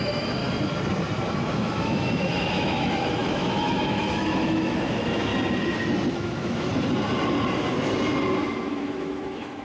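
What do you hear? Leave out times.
London Underground 1995 Stock train humming steadily while stationary.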